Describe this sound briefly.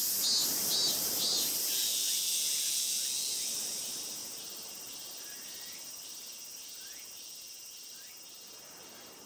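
Night insects trilling in a dense, high-pitched chorus.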